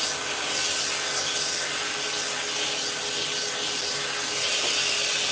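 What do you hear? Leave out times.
High-velocity pet dryer blowing a steady rush of air through its hose onto a long-haired cat's coat, with a faint motor whine under the hiss.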